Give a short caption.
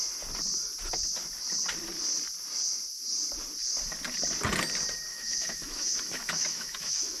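Insects keep up a steady, high pulsing buzz. Under it come scattered clicks and knocks from a mountain bike rolling over a rocky trail.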